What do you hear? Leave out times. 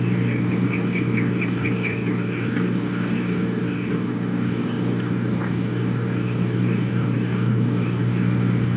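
Osprey calling.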